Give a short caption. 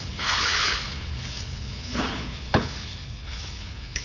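Scattered light clicks and knocks of a hydraulic hose and its metal fitting being handled and set into a hose crimper's die.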